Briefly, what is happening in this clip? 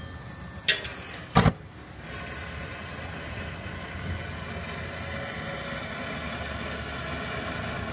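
Gas burners of a millivolt deep fryer lighting off the pilot: a short click.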